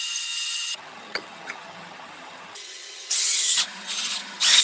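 A brass ferrule being turned on a lathe, cutting with a steady hiss, cuts off after about a second. After a quieter stretch with a couple of clicks, an electric drill bores into the end of a wooden tool handle in two short loud bursts.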